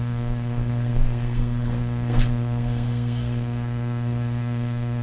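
Steady low electrical hum with a stack of evenly spaced overtones, the recording's background noise; a faint click about two and a half seconds in.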